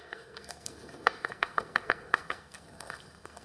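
Jorgensen E-Z Hold one-handed bar clamp being tightened by pumping its trigger onto a wooden block: a few faint clicks, then a quick run of sharp ratcheting clicks, about five a second, in the middle.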